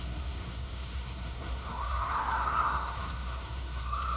Soundscapes > Nature
scary fox at night
britany, countryside, field-recording, fieldrecording, forest, fox, frightening, horror, nature, night, rain, scaring, scary, screaming, soundscape